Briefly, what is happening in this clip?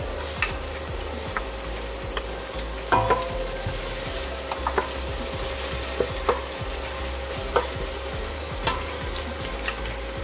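Chopped red onion sizzling in hot oil in a stainless steel pot, stirred with a wooden spatula that knocks against the pot now and then. This is the first stage of the sauté, the onion going in before the garlic.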